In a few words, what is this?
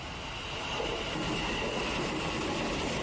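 train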